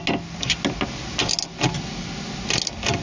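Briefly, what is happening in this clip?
Small ratchet with a socket extension turning a head unit mounting bolt: scattered metal clicks and clinks in short bunches as the tool is worked and repositioned.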